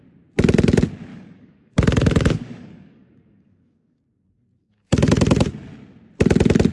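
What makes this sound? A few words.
machine gun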